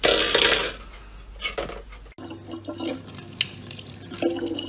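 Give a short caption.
A steel food bowl scraped and knocked on a wooden floor by a cat's paw in repeated short bursts.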